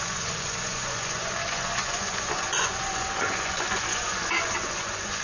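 Oil sizzling steadily in a kadhai as garlic and green chilli paste fry with bay leaves and freshly added turmeric. Three sharp clicks come about halfway through.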